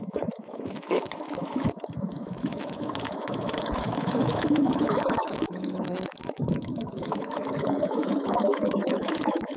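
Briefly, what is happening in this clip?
Muffled underwater sound of water sloshing and bubbling around a submerged camera, with many scattered small clicks and pops.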